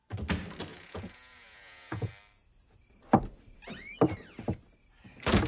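A long creaking scrape, then a series of about five sharp, heavy thuds and knocks, irregularly spaced.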